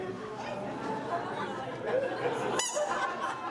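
Several voices talking over one another, from the performers and the audience, with one sharp knock about two and a half seconds in.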